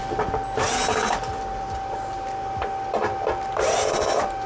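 Electric screwdriver whirring in two short bursts, about half a second each and three seconds apart, backing out the screws that hold LED backlight strips to a TV's sheet-metal chassis.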